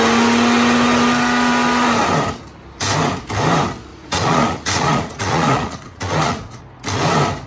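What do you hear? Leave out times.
Tefal electric mini chopper grinding toasted bread cubes into crumbs, pulsed on and off.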